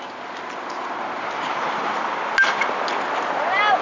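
Metal baseball bat hitting a pitched ball about two and a half seconds in: a single sharp ping with a brief ring, the loudest sound, over a steady murmur of spectators' voices. A voice calls out just before the end.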